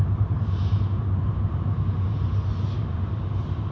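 Automatic car wash machinery running with a steady low hum, with a few brief hissing swishes.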